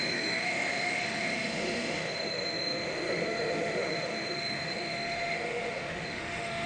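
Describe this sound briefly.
Shark Rocket self-cleaning stick vacuum running steadily, its motor giving a constant high whine over a rushing airflow as it is pushed along the floor.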